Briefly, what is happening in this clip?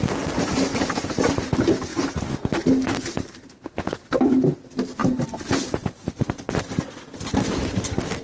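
Irregular knocks and clatter of split firewood being handled and loaded into a metal stove.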